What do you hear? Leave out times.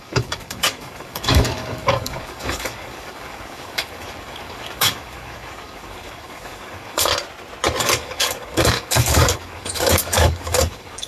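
Small metal and plastic scrap parts being handled and set down on a workbench: scattered clicks, clinks and knocks.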